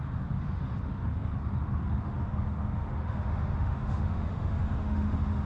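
Honeybees humming around busy hives, a faint steady hum that grows a little stronger in the second half, under a steady low rumble. One brief click about three and a half seconds in.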